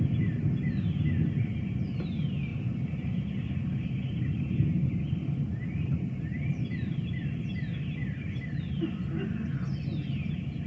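Songbirds calling: series of short whistled notes, most sliding down in pitch, repeated in quick runs, over a steady low rumble.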